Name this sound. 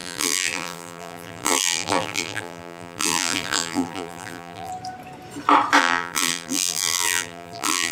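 ladle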